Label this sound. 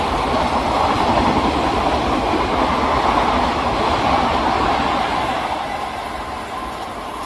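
train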